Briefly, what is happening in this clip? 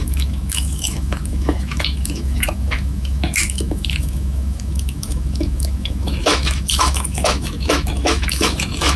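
Close-miked chewing and biting of noodle soup with okra and mushrooms, with scattered crisp crunches and sharp clicks, a few louder than the rest. A steady low hum runs underneath.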